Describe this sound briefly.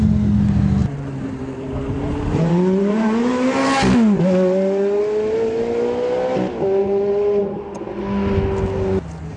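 Ferrari F430's V8 at full throttle, rising in pitch through upshifts.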